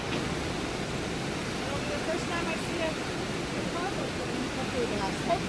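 A swollen river in flood rushing steadily: a constant wash of fast-moving water.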